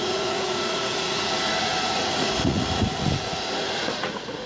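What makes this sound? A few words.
computer fan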